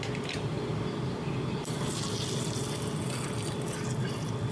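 Hot water being poured into a bowl of dry bean vermicelli to soak it. A few light clicks come first, then a steady hiss of pouring water starts about two seconds in.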